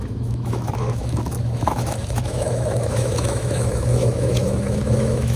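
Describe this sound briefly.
Rottweiler gnawing and licking a pumpkin, with short crunches and scrapes of teeth on the rind, over a steady low background hum.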